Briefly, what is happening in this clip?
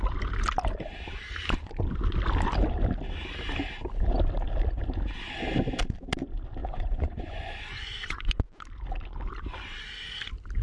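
Scuba regulator breathing inside a full-face diving mask underwater.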